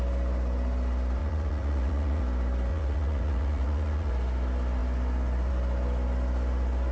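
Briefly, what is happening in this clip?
A heavy engine running steadily.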